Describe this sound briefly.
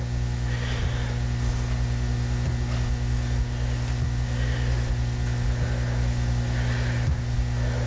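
Steady low electrical-sounding hum holding one unchanging pitch throughout, with a few faint soft taps scattered through it.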